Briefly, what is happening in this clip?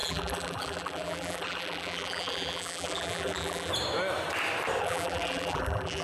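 Table tennis ball clicking off bats and the table in a rally, in an echoing sports hall with voices in the background.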